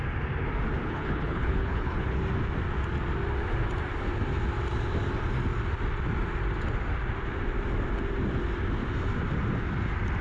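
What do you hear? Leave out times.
Steady wind rush and road noise from riding a Dualtron Victor electric scooter at speed, with a faint steady motor whine underneath.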